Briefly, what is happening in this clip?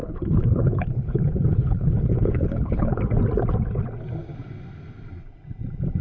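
Scuba diver breathing underwater through a regulator.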